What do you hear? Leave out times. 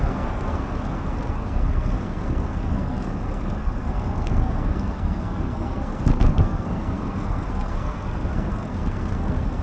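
Steady road and car-traffic noise heard from a moving bicycle, with a low rumble underneath and a few brief knocks.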